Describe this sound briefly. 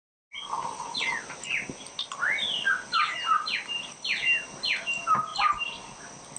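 Birds chirping and calling in many quick, short chirps over a faint steady high tone.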